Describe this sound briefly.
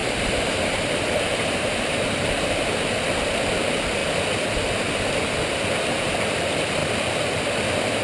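Small waterfall sliding down a rock face into a pool: a steady, unbroken rush of falling water.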